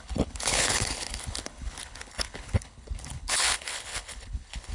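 Dry leaf litter crackling and rustling under a hand in two short bursts, about half a second in and just past halfway, as a porcini mushroom is grasped and pulled from the forest floor.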